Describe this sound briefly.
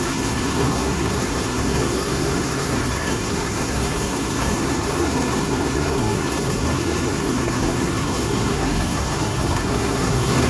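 Small electric motor of a homemade miniature concrete pump running steadily, pushing wet concrete through a hose.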